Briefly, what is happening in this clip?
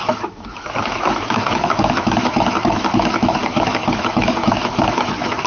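Wire whisk beating crêpe batter in a metal bowl: fast, steady rattling of the wires against the bowl.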